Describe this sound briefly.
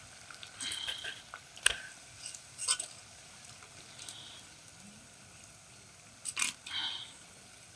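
Cassava pieces deep-frying in oil in a metal pot, a faint steady sizzle, with scattered sharp clicks of a fork against the pot.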